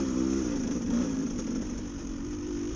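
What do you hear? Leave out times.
Dirt bike engine under way on a trail, its pitch rising and falling over and over as the throttle is opened and closed.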